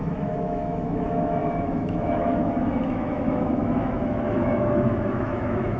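Twin-engine jet airliner passing low overhead: a steady jet-engine rumble with a whine held on top.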